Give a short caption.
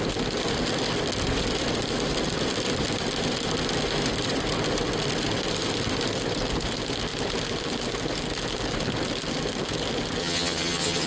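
Steady hiss of car tyres on a wet road while driving.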